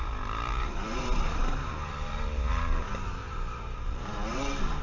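Enduro dirt bike engine revving up and down repeatedly as the bike picks its way over rough ground, heard from on board, with other dirt bikes' engines running close by.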